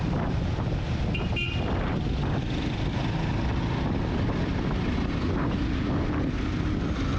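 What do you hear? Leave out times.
Loud steady wind and road rumble on a bicycle's handlebar-mounted action camera while riding through town traffic.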